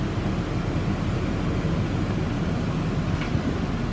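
Steady rush of the bus's air-conditioning blowers running on high, with the low hum of the idling 6.7-litre diesel engine underneath, heard inside the passenger cabin.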